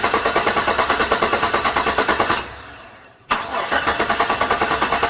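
Car engine being cranked by the starter motor without catching: an even, rapid chugging of about six or seven beats a second. It stops about two and a half seconds in and winds down, then a click sets off a second crank about a second later. The engine turning over like this shows that the ignition switch is sending power to the starter.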